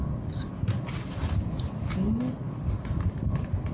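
Paper envelopes and banknotes being handled on a table: scattered short paper rustles and light taps.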